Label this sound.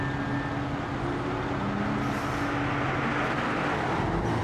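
fire engine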